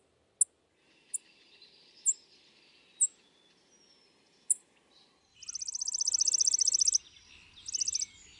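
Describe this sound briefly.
Chipping sparrow.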